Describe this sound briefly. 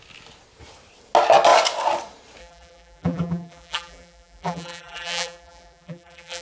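Steel drywall taping knife scraping and spreading quick-set joint compound in a first coat over FibaFuse-taped seams. It comes as a string of short, irregular strokes.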